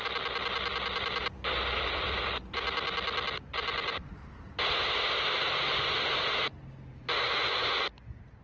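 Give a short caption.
Radio scanner's speaker on 27.145 MHz receiving a short-range 27 MHz pulsed data link of the kind used by toy remote controls or wireless keyboards.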